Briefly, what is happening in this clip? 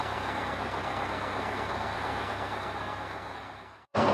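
An engine idling steadily, with a noisy hiss over a low hum.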